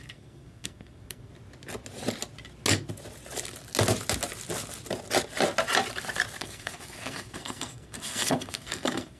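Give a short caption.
Bowman Draft Sapphire Edition trading-card boxes being unwrapped and opened by hand: wrapping torn and crinkled in irregular sharp crackles.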